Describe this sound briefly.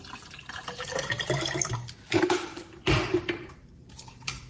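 Kitchen handling sounds while filling and organizing a refrigerator: a run of knocks and clicks as containers and items are moved and set down.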